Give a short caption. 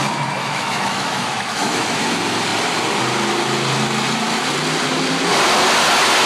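Monster truck's engine running and revving hard, its pitch rising and falling.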